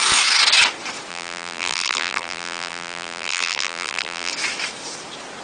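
Small blade of a Victorinox Spartan pocketknife cutting a sheet of paper in three short strokes, the first the longest and loudest. The out-of-the-box edge cuts the paper poorly.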